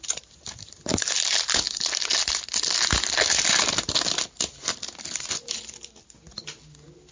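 Foil wrapper of a hockey card pack torn open and crinkled by hand: a burst of tearing and crackling from about a half to three and a half seconds in, then softer clicks as the cards are handled.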